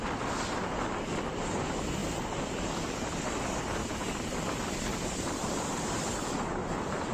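Steady wind blowing across the microphone over the rushing wash of the sea breaking along the hull of a bulk carrier under way.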